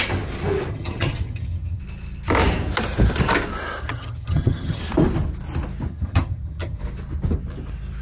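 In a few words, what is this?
trailer ramp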